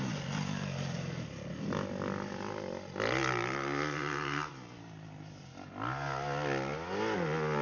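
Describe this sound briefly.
Motocross dirt bike engine being ridden hard, revving up and dropping back over and over as the rider works the throttle and gears.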